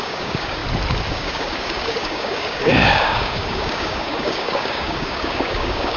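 Shallow river current flowing and gurgling over cobbles around a wading angler, with a low rumble underneath and a brief louder rush about three seconds in.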